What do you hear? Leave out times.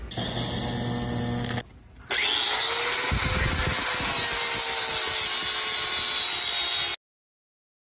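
Handheld angle grinder grinding a small metal part held in clamped locking pliers.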